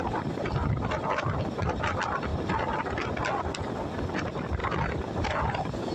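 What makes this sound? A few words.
motorbike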